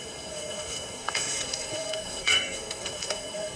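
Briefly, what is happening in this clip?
Wood crackling and snapping in irregular sharp clicks.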